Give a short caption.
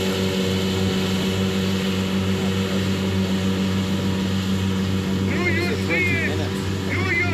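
Farm tractor diesel engines running steadily under load while driving grass mowers.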